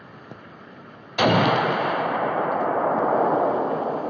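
A single loud rifle shot from a scoped hunting rifle fired off a bench rest, about one and a half seconds in, followed by a long echo that fades over about three seconds. It is a test shot to check that the rifle is shooting true.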